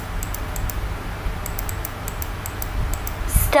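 Light, quick clicks of a computer keyboard typing a short word, in two runs. Near the end a voice says "stuff".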